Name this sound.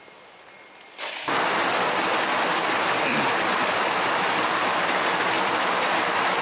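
stream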